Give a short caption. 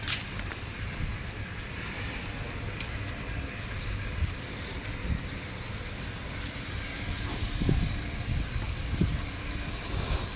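Outdoor ambience dominated by an uneven low rumble of wind buffeting the microphone, swelling now and then, with a few faint clicks.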